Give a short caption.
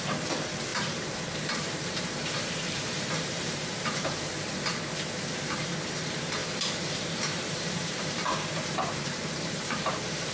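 Fillets sizzling in a stainless steel frying pan on a gas burner, a steady hiss with scattered light clinks and knocks of the pan and utensils.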